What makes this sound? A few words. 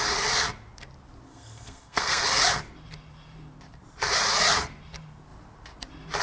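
file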